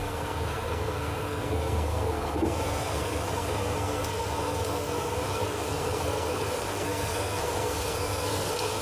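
Induction cooker running with a steady fan hum and faint steady tones. A short soft knock comes about two seconds in, and just after it a hiss rises in the highs and stays up.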